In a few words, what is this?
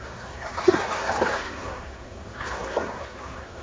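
water splashing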